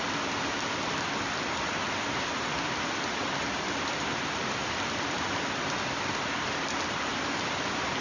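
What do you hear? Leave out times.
Steady rain falling on wet pebble-studded concrete pavement: an even, unbroken hiss of drops hitting the surface.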